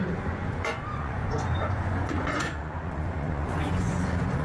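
Metal clanks and knocks from a barbecue smoker's firebox as it is loaded with coals: one about a second in, then two close together midway. A steady low rumble runs underneath.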